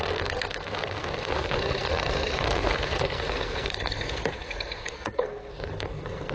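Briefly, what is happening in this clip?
Wind buffeting a GoPro Hero 4's microphone while riding a bicycle: a loud, steady rumbling rush.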